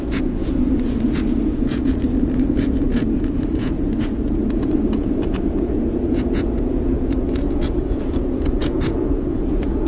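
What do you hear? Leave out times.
Irregular light clicks and scratches over a steady low hum.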